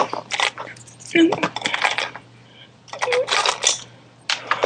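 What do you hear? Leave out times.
Small metal jewelry pieces clinking and rattling in several short bursts as they are rummaged through in a container, with some quiet murmured speech.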